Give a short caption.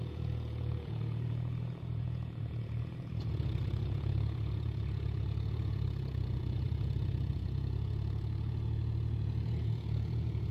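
A John Deere tractor's diesel engine running steadily under load as it drags an implement on cage wheels through a wet, muddy field.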